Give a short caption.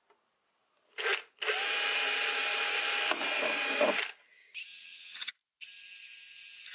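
Cordless drill boring holes through the thin wall of a clear plastic storage box.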